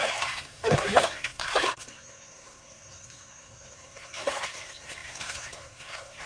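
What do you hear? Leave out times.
Hands splashing and sloshing through shallow muddy water to grab fish.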